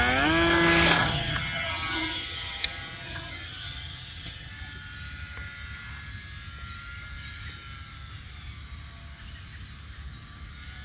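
A small radio-controlled trainer airplane's motor and propeller whining up in pitch at full throttle on the takeoff run. It is loudest about a second in, then drops in pitch and fades to a steady distant drone as the plane climbs away.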